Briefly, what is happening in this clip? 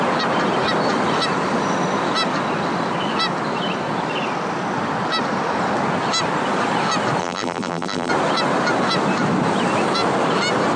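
Waterbirds calling: many short, repeated calls from several birds, over a steady rush of wind and water.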